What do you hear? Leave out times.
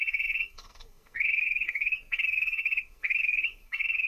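Cockatiel whistling.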